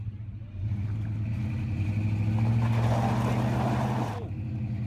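Vehicle engine revving and held under load during a tow-rope recovery of a minivan stuck in seawater on a boat ramp. It grows louder about a second in, and a loud rushing hiss rides over it from about a second and a half until it cuts off sharply past four seconds.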